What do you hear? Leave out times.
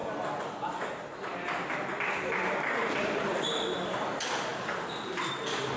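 Table tennis ball clicking repeatedly off rubber paddles and the table during rallies, with more ping-pong clicks from neighbouring tables. Background crowd chatter fills the hall.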